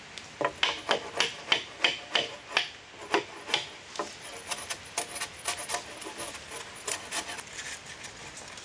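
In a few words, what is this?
woodworking tool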